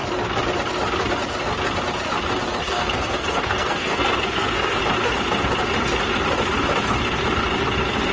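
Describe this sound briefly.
Cummins diesel truck engine running steadily in its open engine bay, sounding odd though not metal-on-metal. It was run about 30 miles without coolant, and the mechanic believes the cylinder head is cracked.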